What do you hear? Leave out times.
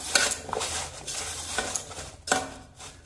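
Sliced carrot and radish pieces tossed by hand in a large aluminium bowl, rustling and knocking against the metal.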